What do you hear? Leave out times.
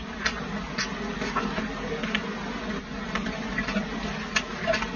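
Close-up chewing of a meatball, with many small wet clicks and smacks of the mouth.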